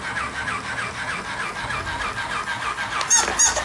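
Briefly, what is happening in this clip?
Battery-powered walking plush bunny toy running.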